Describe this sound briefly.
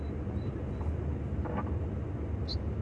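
Steady low rumble of a car's engine and tyres heard from inside the cabin while driving on a snow-covered road.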